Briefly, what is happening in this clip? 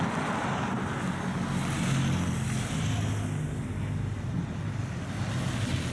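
Race-convoy motorcycles and cars passing close by one after another, engine notes swelling and falling away with each pass.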